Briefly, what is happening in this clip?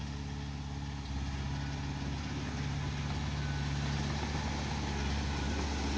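Heavy construction machine's diesel engine running steadily at a low, even pitch.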